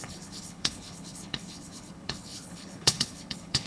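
Chalk writing on a blackboard: faint short taps and scratches as letters are written, with a quick cluster of sharper taps near the end.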